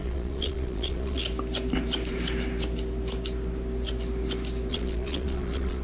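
Grooming shears snipping through a dog's long leg hair as it is trimmed: a steady run of light, crisp snips, several a second, over a faint steady hum.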